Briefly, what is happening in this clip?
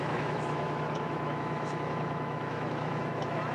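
Steady engine drone of a passenger launch under way, heard from inside its cabin.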